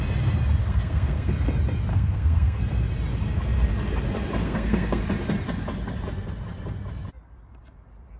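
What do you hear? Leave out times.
Double-stack intermodal freight train's container cars rolling past close by on steel rails.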